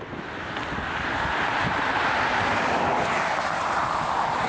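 A vehicle passing, its rushing noise swelling over the first two seconds and then holding steady, with wind buffeting the microphone.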